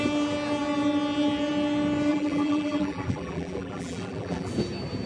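Train horn sounding one steady blast of about three seconds, then cutting off, over the running noise of the carriages on the rails, which carries on after it.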